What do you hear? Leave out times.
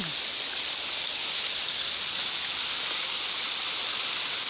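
Waterfall rushing steadily, an even hiss of falling water.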